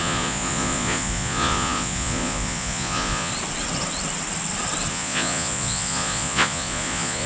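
Insects droning in a steady high-pitched trill, with short repeated chirps over it and two sharp clicks near the end.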